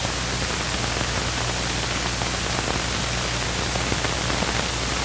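Steady hiss with a low mains hum underneath: the background noise of an old film soundtrack recording.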